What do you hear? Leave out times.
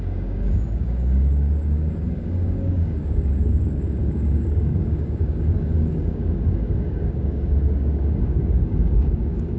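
Car driving at low speed, heard from inside the cabin: a steady low rumble of engine and tyre noise.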